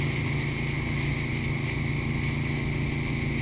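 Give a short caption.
Hacker-Craft mahogany runabout's inboard engine running steadily at speed, a low, even drone, with the rush of the wake and spray along the hull.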